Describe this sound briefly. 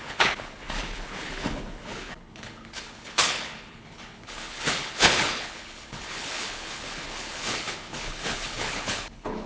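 Handling noises while a tattoo station is prepared: short squirts of a trigger spray bottle, rubbing and wiping on the padded chair, and the crinkle of a thin plastic cover being pulled over it, with a few knocks and clatters.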